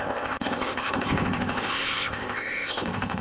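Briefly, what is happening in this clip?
Small motorboat's engine running steadily under way, a rapid even pulsing that does not let up, with short voice sounds from the passengers over it.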